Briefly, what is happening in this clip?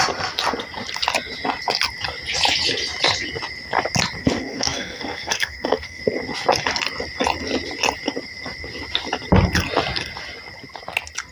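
A man chewing soft roti and mashed roasted potato (aloo bharta) close to the microphone, with many short irregular mouth clicks.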